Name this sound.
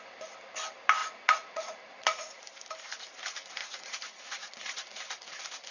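kneading meat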